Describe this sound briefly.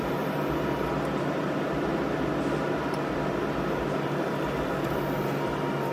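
Huddig 1160 backhoe loader's diesel engine running steadily under load while its hydraulics work the digging arm.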